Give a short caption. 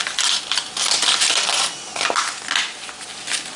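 Handling of a Kinder Surprise egg's yellow plastic capsule: scattered clicks and taps.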